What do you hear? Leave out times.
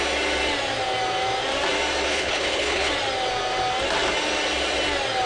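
Chef's Choice 609 electric meat slicer running steadily with its blade spinning.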